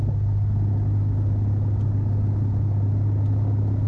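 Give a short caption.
Rotax 582 two-cylinder two-stroke engine of an X-Air microlight, just started.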